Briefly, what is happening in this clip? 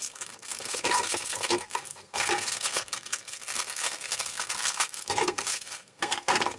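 A toy blaster being unpacked: its cardboard box opened and the plastic bags around the blaster and darts crinkled and torn, with frequent small clicks and knocks as parts are handled on the table.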